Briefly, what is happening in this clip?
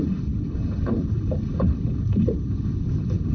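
Low, steady rumble of wind and water around a fishing kayak, with scattered light clicks and knocks of fishing gear.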